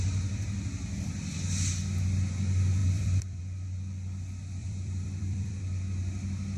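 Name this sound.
diesel locomotive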